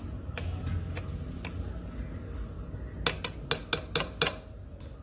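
Ceramic plate and spoon clinking against a drinking glass as sweet basil (sabja) seeds are tipped into water. A few soft taps, then a quick run of about six sharp clinks in the second half.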